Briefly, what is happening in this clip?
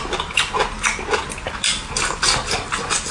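A person biting and chewing bamboo shoots.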